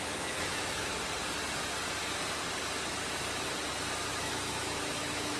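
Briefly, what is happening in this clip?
Robot vacuum cleaners running.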